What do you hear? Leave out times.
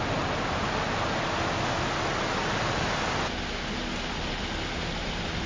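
Rushing mountain stream pouring over rocks.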